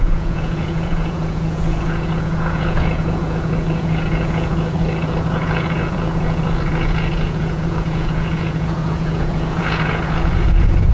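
Piper Turbo Arrow IV's turbocharged six-cylinder engine and propeller running at low taxi power, a steady hum. Near the end a louder low rumble rises.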